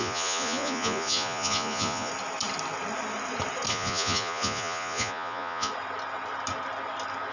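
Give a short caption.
Popcorn kernels popping in a covered pan with a glass lid.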